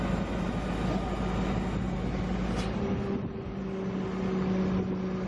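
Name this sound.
diesel engine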